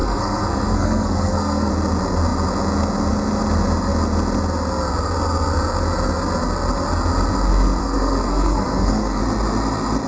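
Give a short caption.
DJI Phantom quadcopter's motors and propellers whirring close to the microphone, their pitch wavering as the drone manoeuvres, with wind rumbling on the microphone.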